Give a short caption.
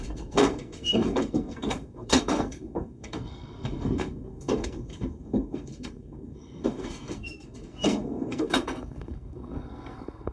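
Wooden running gear of a windmill turning: cogged gear wheels and wooden shafts creaking and knocking in an uneven clatter, with now and then a faint squeak. The mill is turning without grinding.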